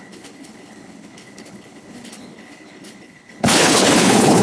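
Hot air balloon's propane burner firing in a single blast of about a second, a loud rushing hiss that starts and stops abruptly nearly three and a half seconds in.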